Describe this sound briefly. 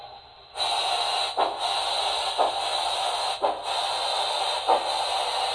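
Sound decoder of an HO-scale Santa Fe 4-8-4 steam locomotive model playing through its small onboard speaker.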